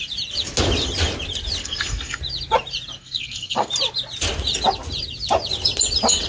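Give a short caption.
A hen clucking in quick repeated short calls over the constant high-pitched peeping of a brood of chicks.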